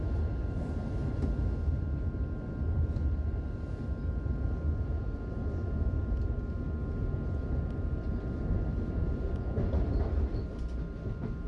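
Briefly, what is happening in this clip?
ES2G "Lastochka" (Siemens Desiro RUS) electric train running at speed, heard from inside the car.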